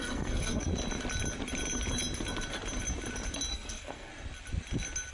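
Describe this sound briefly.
Mountain bike rolling down a rough, rocky dirt singletrack: tires running over rocks and roots and the bike rattling, with a steady low rumble underneath.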